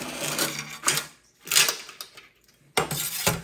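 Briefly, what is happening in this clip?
Old pull-down kitchen faucet and its supply lines being pulled up through the mounting hole of a stainless steel sink: a series of irregular scrapes and knocks.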